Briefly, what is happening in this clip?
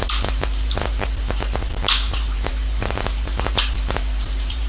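Typing on a computer keyboard: a run of irregular keystrokes, a few struck harder than the rest, over a steady low electrical hum.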